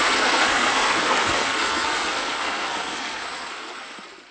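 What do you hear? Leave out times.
Steady rush of splashing water from the pool's bubbler jets.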